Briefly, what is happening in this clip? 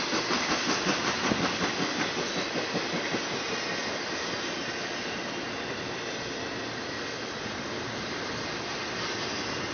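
Double-stack intermodal freight train's container well cars rolling past: a steady rumble and clatter of steel wheels on rail.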